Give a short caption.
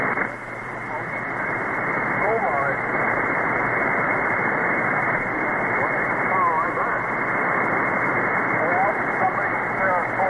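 Shortwave receiver audio from the SDRplay RSPduo tuned to 1.930 MHz lower sideband on the 160-metre amateur band: steady, narrow static hiss with a weak ham operator's voice faint under the noise.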